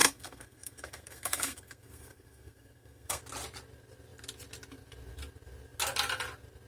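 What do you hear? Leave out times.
Hands handling a cardboard SSD box and the new 2.5-inch SSD as it is unboxed.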